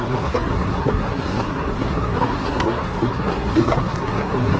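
Steady rush of a fast river's current, with small irregular splashes and laps of water.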